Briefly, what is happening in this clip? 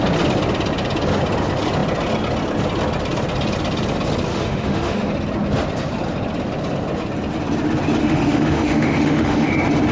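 Class 27 diesel locomotive's Sulzer engine running steadily.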